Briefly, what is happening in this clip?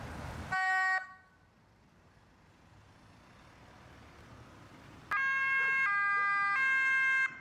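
Police cars on an emergency run passing with tyre and engine noise.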